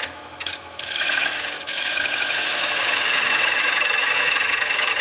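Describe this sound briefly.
Bowl gouge cutting into the inside of a spinning wooden bowl on a wood lathe, peeling off long ribbon shavings: a loud steady hissing shear.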